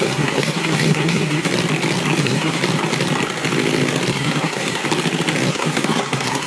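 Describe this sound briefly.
Electric two-beater hand mixer running steadily, its beaters whisking egg yolks, sugar and cornstarch in a plastic bowl until the yolks turn pale.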